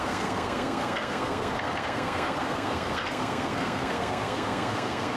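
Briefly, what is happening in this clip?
A CSR Qingdao Sifang SFM04 subway train running at speed through a tunnel, heard from inside the car: a steady, loud running noise with a few faint clicks.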